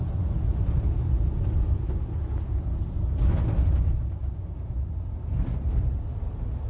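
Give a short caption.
Engine of a 1978 Dodge W150 pickup running, heard from inside the cab.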